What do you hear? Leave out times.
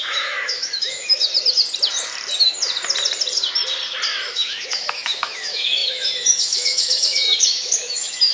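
Several woodland songbirds singing over one another in a dense chorus of high, quick, trilling phrases.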